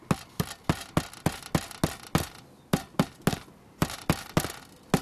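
Ball-peen hammer tapping on an asphalt-shingled roof, about three sharp knocks a second with a couple of brief pauses. It is the hammer test for a rafter: the knock sounds hollow over the bare decking and denser where a rafter lies underneath.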